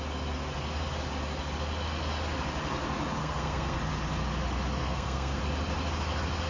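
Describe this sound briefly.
Heavy truck's diesel engine pulling under load up a steep climb, a steady low note that grows louder as the truck comes closer.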